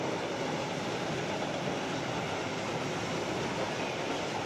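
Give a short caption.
Freight train passing close by.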